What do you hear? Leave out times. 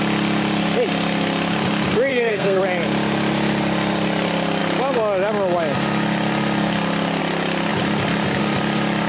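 A large engine running steadily at a water main repair site, with brief voices over it now and then.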